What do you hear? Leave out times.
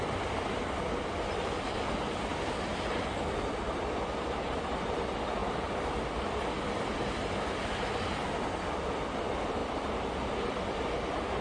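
Container freight train's wagons rolling past close by in a steady rush of wheel and wagon noise.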